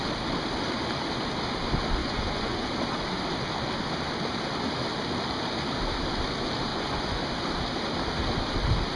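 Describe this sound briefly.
Mountain creek water running over granite, a steady rushing wash.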